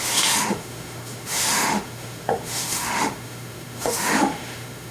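A chef's knife slicing stacked leek halves into julienne strips on a wooden cutting board: a series of short scraping strokes, about one a second, each the blade drawing through the leek and across the board.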